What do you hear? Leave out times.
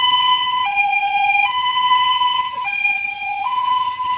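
Emergency vehicle sirens.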